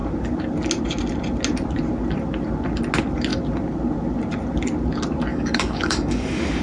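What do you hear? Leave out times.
A cat crunching dry kibble from a dish: faint, irregular crunches.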